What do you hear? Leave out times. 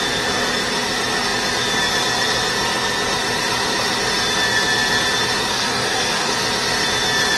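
Meade DS-114 telescope mount's electric drive motors slewing under go-to control.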